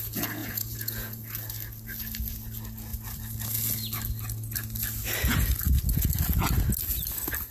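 Two smooth fox terriers running zoomies over grass and a dirt track, their feet thudding and the grass rustling. About five and a half seconds in there is a louder stretch of thumps and rustling.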